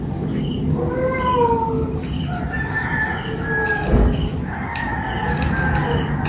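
Cats meowing faintly: three drawn-out meows, the last one long and higher.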